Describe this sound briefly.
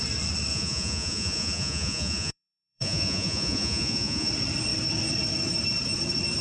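Steady background noise.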